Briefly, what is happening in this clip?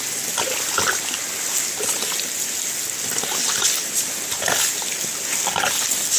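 Irregular small clicks and light knocks over a faint steady hiss.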